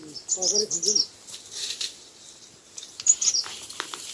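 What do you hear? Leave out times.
Thin bamboo stalks rustling and knocking together, with scattered snaps and cracks, as someone pushes through a bamboo thicket and handles the stalks. A bird chirps briefly a few times in short high calls.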